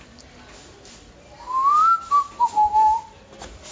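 A person whistling: quiet at first, then about halfway through a single whistled note slides up and wavers back down through a few lower notes, with a short note again near the end.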